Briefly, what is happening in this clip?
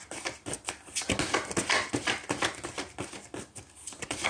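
A deck of tarot cards being shuffled by hand: a quick patter of card edges in repeated bursts.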